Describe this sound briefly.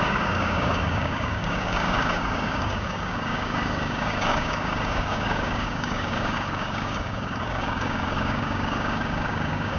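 An off-road vehicle's engine running as it climbs a loose gravel mountain track, mixed with tyre-on-gravel noise.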